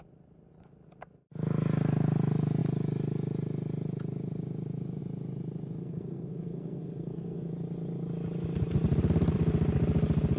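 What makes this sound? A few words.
scooter exhaust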